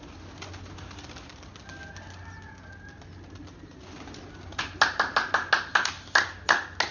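A rapid run of about fourteen sharp claps, about five a second, starting a little past the middle and stopping just before the end.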